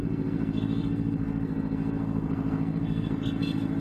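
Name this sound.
motorcycle engine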